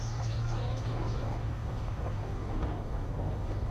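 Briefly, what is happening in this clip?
Vehicle engine running at a steady low hum while the tyres crunch over a loose gravel track.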